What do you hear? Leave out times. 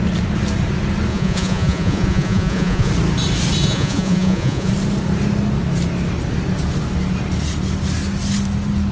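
A steady low drone of vehicle engines, with a few short sharp snaps and clicks as leafy cane stems are struck and stripped with a sickle.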